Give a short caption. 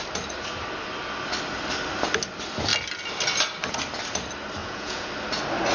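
Automatic induction quenching machine for engine valve tips cycling: repeated sharp metallic clacks and clinks as its pneumatic gripper arms move and steel valves are set down, over a faint low hum.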